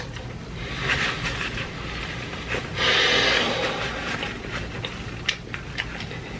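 Close-miked chewing of a mouthful of chili cheese dog, with wet clicks and smacks of the mouth scattered throughout. About two and a half seconds in comes a louder hiss-like rush lasting about a second.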